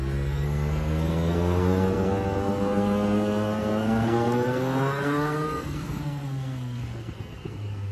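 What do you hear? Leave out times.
Motorcycle engine accelerating through the gears.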